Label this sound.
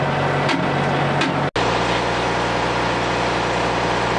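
tractor engine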